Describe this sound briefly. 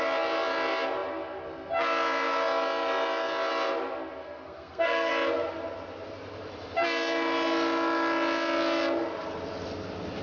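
Shay geared steam locomotive's steam whistle blowing four blasts, long, long, short, long, the pattern of a grade-crossing signal.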